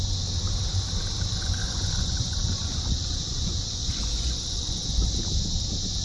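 Wind rumbling on the microphone over a steady, high-pitched insect drone, with a faint thin whine for a second or two about a second in.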